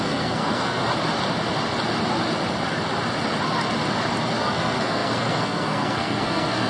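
Steady wash of wind on the microphone and choppy lake water, with the low drone of a flybridge motor yacht cruising slowly.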